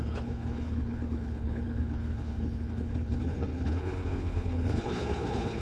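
Polaris RMK 800 snowmobile's two-stroke twin engine idling steadily, its revs stepping up slightly twice in the second half.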